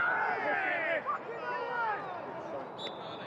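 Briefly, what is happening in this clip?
Men shouting across an amateur football pitch over open-air background noise.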